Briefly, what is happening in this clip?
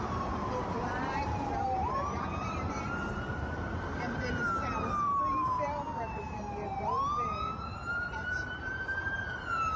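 Emergency vehicle siren sounding a wail.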